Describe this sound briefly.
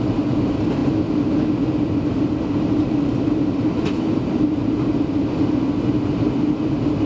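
Boeing 757 airliner cabin noise in flight: the steady drone of the jet engines and rushing airflow, a strong low hum under an even hiss, unchanging throughout.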